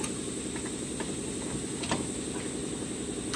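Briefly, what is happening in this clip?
Air compressor running with a steady, evenly pulsing drone.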